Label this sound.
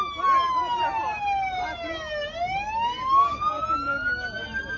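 siren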